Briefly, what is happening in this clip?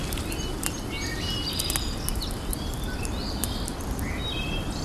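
Forest ambience: small birds chirping repeatedly over a steady low rumble, with scattered sharp clicks.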